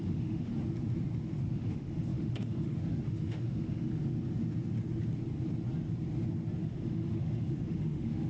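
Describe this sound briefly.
Steady cabin noise of a Boeing 777-200LR in its climb after takeoff, heard inside the cabin: the deep, even rumble of its GE90 turbofans at climb power mixed with the rush of air past the fuselage.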